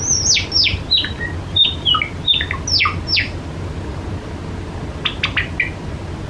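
Cream Java sparrow calling in its usual rhythm: a quick run of short chirps, each falling sharply in pitch, for about four seconds. After a pause comes a fast cluster of four short clicky notes.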